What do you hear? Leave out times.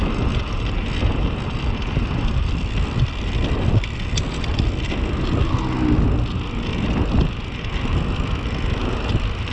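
Wind rushing over the microphone of a handlebar-mounted camera on a fast bicycle descent, mixed with tyre noise on asphalt.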